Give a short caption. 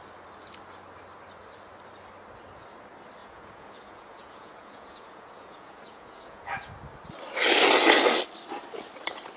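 A person slurping spicy cold chewy noodles.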